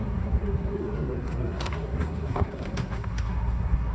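Class 322 electric multiple unit pulling out of a station: a steady low rumble with a constant electrical hum, and a few sharp clicks from the wheels and rails about two seconds in.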